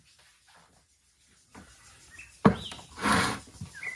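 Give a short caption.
Work on an old wooden door.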